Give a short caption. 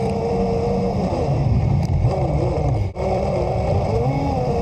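Polaris RZR 800 side-by-side's twin-cylinder engine running under way on a dirt trail, its pitch rising and falling with the throttle over a low drivetrain rumble.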